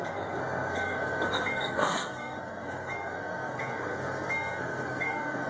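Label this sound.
locomotive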